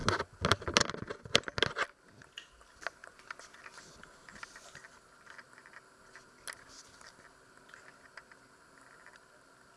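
Handling noise from the camera being picked up and moved: a quick run of knocks and rubbing for about two seconds, then only faint scattered clicks.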